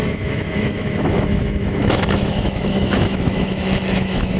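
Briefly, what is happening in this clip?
2007 Yamaha YZF-R6's inline-four engine running steadily at cruising speed with road and wind noise.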